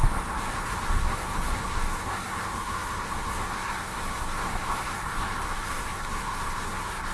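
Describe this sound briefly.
Car driving slowly, its engine and tyre noise steady as heard from inside the cabin, with a few faint clicks.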